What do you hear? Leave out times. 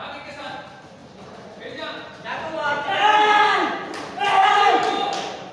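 Men's loud shouts in a large hall during a karate kumite exchange.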